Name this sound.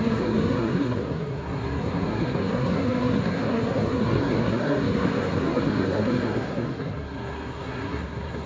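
truck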